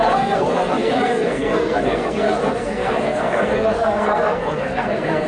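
A class of people reading a passage aloud together, many voices overlapping out of step. It sounds like a ragged, unsynchronised group reading, which the teacher then stops, asking them to follow the punctuation and pitch their voices.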